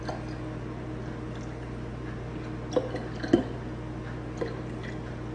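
Liquor being poured from a bottle through a plastic funnel into a glass wine bottle, a soft steady trickle. A few light clicks and knocks over it, the sharpest about halfway through.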